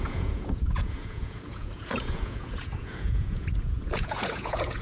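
Splashing of a hooked nase thrashing at the surface beside a landing net: a few sharp splashes, with a cluster of them about four seconds in. Under it, a low rumble of wind on the microphone and water against the small boat.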